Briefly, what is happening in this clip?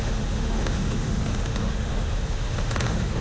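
Go-kart engine running at speed, heard from on board the kart as a steady, heavy low rumble with a haze of mechanical and road noise above it.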